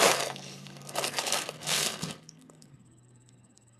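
Helium being breathed in from a foil party balloon held to the mouth: three hissing rushes of gas with the balloon crinkling, the last ending about two and a half seconds in.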